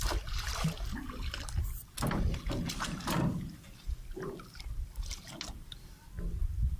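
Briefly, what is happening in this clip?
Water sloshing and splashing around a person wading chest-deep, with irregular knocks and clatters of a wire-mesh fish trap's frame against the side of a boat as the trap is lifted off and lowered into the water.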